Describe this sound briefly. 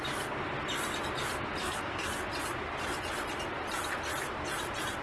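Aerosol spray-paint can spraying, a steady hiss.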